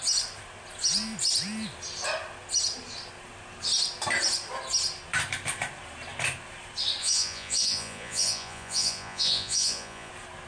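Small birds chirping over and over in the background, with a few clicks and knocks around the middle as a plastic murukku press is filled with dough and its cap put on.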